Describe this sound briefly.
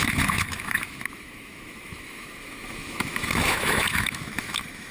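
Whitewater rushing past a kayak on a steep mountain creek, with loud, short splashes at irregular intervals as paddle strokes dig in and waves break over the boat.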